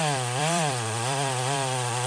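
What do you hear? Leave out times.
Vintage Jonsered 920 two-stroke chainsaw being tuned.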